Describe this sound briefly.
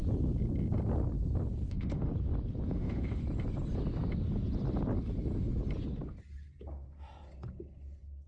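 Wind buffeting the microphone of a camera mounted on the kayak.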